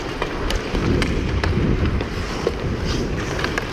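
Hockey skates scraping and carving on rink ice under a steady rush of noise, with sharp clicks of the stick blade handling the puck several times.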